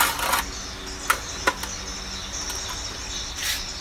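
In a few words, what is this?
foliage rustling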